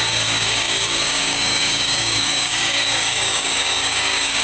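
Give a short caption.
Esky Belt CP electric radio-controlled helicopter running and hovering: a steady high-pitched whine of the motor and drive over a lower rotor hum that wavers slightly as it holds its hover.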